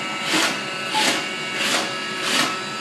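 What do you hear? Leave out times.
iRobot Roomba robot vacuum running.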